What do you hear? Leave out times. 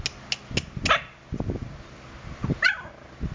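Young chow chow puppies, about 25 days old, giving short high yips and whimpers now and then, among many sharp clicks and soft low bumps.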